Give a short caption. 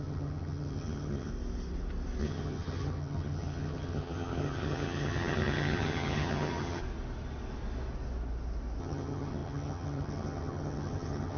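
Car driving along a city road: a steady low rumble of engine and road noise.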